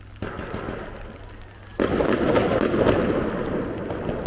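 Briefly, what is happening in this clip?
Fireworks display.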